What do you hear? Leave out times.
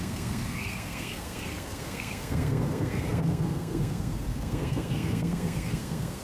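Passing prairie thunderstorm: steady rain with rolling thunder.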